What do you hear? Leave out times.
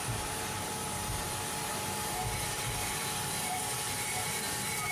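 Crankshaft grinding machine in a machine shop.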